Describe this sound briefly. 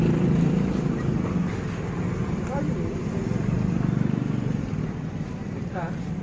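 A motor vehicle's engine running close by.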